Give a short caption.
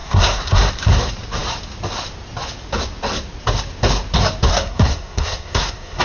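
A small hand broom brushing dirt and debris off the top of a fuel tank in quick, repeated strokes.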